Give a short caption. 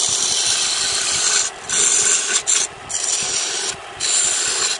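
Hand-held flat turning tool cutting into a bamboo blank spinning on a homemade wood lathe: a continuous hissing, scraping cut over the lathe's steady running hum. The cutting noise breaks off briefly several times as the tool leaves the wood.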